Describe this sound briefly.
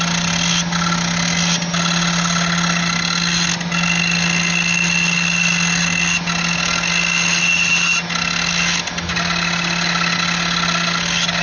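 Tormach 1100MX CNC mill milling aluminum: the spindle runs at a constant speed, giving a steady hum with a higher whine above it.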